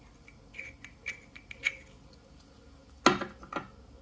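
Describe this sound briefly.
Small brass-and-plastic boiler flow regulator cartridges being handled: scattered light clicks and scrapes.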